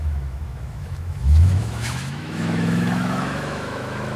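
Car engine revving and accelerating away, rising in pitch and then slowly fading as the car drives off.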